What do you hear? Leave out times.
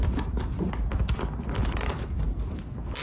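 Scattered light clicks and scrapes of a hex key and small metal and plastic bicycle parts being handled.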